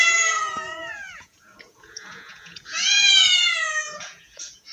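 Newborn kittens mewing: two long, high cries about three seconds apart, each sliding down in pitch at the end, then a short, fainter squeak near the end.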